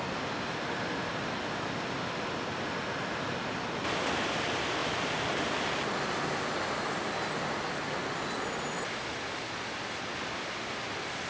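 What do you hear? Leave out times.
Steady, loud machine din of a beverage canning line, with aluminium cans running and jostling along conveyors. The noise shifts abruptly several times.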